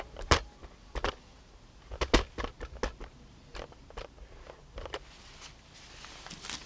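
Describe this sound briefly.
A cardboard box being unpacked by hand: clear plastic wrapping and tape crinkling and tearing, and cardboard flaps rustling and knocking as they are pulled open. Irregular sharp knocks run throughout.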